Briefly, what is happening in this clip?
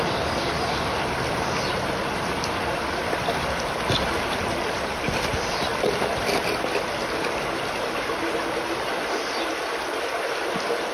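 Shallow creek trickling and babbling over rocks, a steady water sound.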